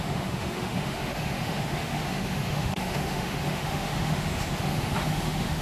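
A car engine idling, a steady low hum over faint street noise.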